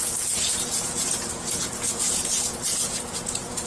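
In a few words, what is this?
pastry brush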